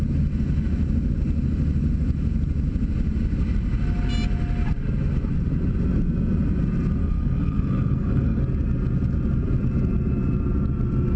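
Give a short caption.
Cessna TU206G's turbocharged six-cylinder engine and propeller running at low power through the landing approach and rollout, a steady deep drone.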